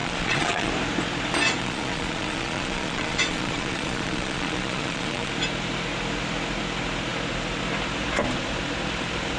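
Steady machine hum, with a few short, sharp metallic clinks as tools touch the exposed cylinder head and valve gear.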